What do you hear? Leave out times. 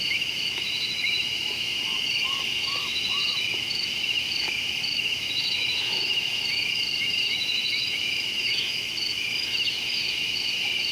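Night chorus of insects: a steady, shrill high trill.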